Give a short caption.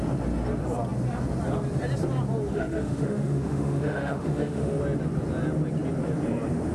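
Vintage museum subway train running along the track, a steady low motor hum heard from on board, under the indistinct chatter of riders.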